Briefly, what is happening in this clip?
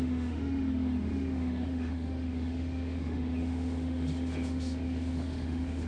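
Alexander Dennis Enviro 200 MMC single-deck bus heard from inside the passenger cabin while under way: a steady low engine and drivetrain drone whose tone rises and falls several times as the bus speeds up and slows.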